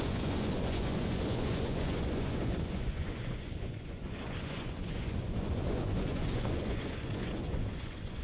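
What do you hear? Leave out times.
Wind buffeting the camera's microphone, mixed with skis scraping over packed snow, in a rushing noise that swells and eases with the turns of a downhill ski run.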